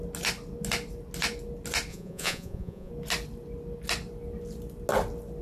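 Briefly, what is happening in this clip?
Kitchen scissors snipping kimchi and noodles in an aluminium pot.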